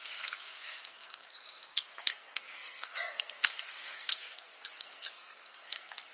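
Food cooking in a pot or pan: irregular small pops and crackles over a faint sizzling hiss.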